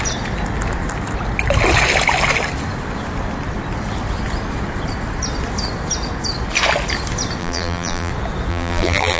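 Spawning crucian carp splashing and thrashing at the surface of a shallow pond, in two bursts about two seconds in and about nine seconds in. A steady outdoor hiss lies underneath, with a sharp click near seven seconds and a run of short, high, falling chirps in the middle.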